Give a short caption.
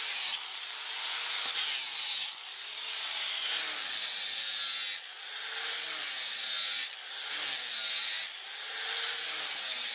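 Electric power tool working steel in repeated strokes.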